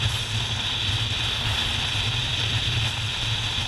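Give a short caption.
Motorcycle engine running steadily at cruising speed, mixed with wind and road noise, at an even level with no gear changes or revving.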